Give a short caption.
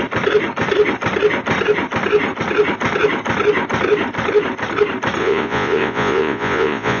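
Old stationary 'black engine' (slow-running horizontal diesel with heavy flywheels, built by Mughal & Sons) running steadily.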